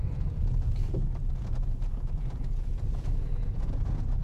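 Steady low rumble of tyres and running gear, heard inside a passenger car driving along a rough dirt and gravel track. There are a few light ticks in the second half.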